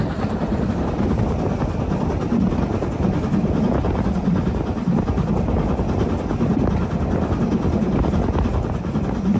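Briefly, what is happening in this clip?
A steam-hauled train on the move, led by a BR Standard Class 4MT locomotive: a steady, dense rumble of the locomotive and carriages on the rails.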